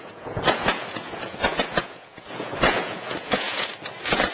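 New Year's Eve firecrackers and fireworks going off all around: a dozen or so sharp bangs at irregular intervals, some in quick pairs, over a continuous background of more distant crackling and popping.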